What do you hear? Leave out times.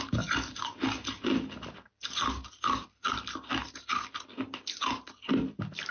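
Clear ice cubes being bitten and chewed: a rapid run of crisp crunches and cracks.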